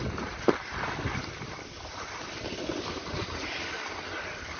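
Wind buffeting the microphone over a snowboard sliding and scraping across packed, tracked snow, with two sharp knocks in the first second.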